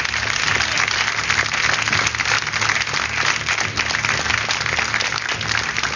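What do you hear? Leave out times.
Studio audience applauding steadily.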